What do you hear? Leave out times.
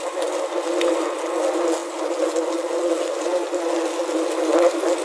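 Many wasps buzzing inside a plastic wasp trap, picked up through a contact microphone clipped to the trap's lid: a dense, steady hum of overlapping wingbeats, with occasional faint ticks.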